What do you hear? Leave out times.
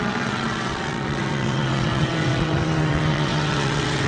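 Powered paraglider engine and propeller running steadily.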